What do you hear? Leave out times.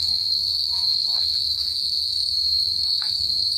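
Field crickets (dế mèn) singing a continuous, steady high-pitched trill.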